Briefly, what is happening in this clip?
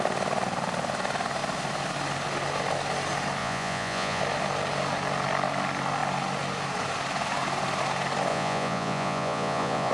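AH-64 Apache attack helicopter lifting off and hovering low.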